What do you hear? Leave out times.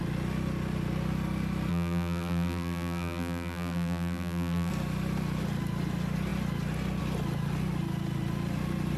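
Small single-cylinder four-stroke commuter motorcycle engine (Hero Splendor/Passion class) running steadily while under way at low speed.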